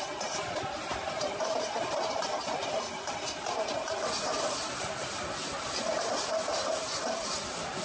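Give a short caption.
Stir-frying in a wok over a roaring gas burner, with a metal spatula scraping and knocking against the wok many times in quick, uneven strokes.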